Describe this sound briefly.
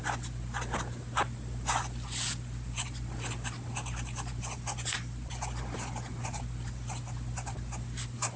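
Fountain pen nibs scratching faintly across thin Tomoe River notebook paper as words are written, with a few sharp clicks and knocks scattered through.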